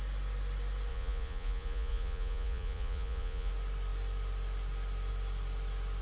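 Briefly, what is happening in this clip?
Toyota Esquire's 2.0-litre four-cylinder petrol engine being started: a few clicks.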